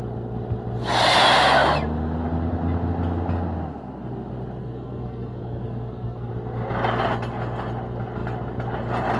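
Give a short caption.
Truck-mounted borewell drilling rig running, its engine rising and falling in pitch several times as the rig is worked. Short hisses of air break in.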